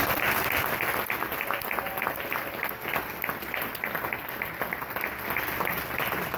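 Audience applauding, with one clapper close by clapping steadily about three times a second over the crowd's clapping.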